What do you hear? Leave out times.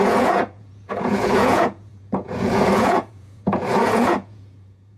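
A fret-bevelling file rasping along the edge of a guitar fretboard, cutting a light angle on the ends of stainless steel frets.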